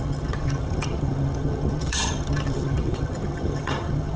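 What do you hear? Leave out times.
Small clicks and rubbing as insulated wire connectors are pushed by hand onto a car speaker's terminal tabs.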